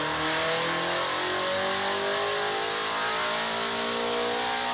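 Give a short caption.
BMW M5's Stage 2-tuned twin-turbo V8 with a TACHYS aftermarket exhaust, heard from inside the cabin, accelerating hard through the gears.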